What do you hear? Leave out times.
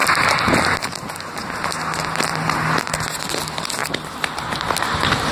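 Rustling and scattered crackling clicks from a phone being carried against clothing, the fabric rubbing over the microphone as the person walks.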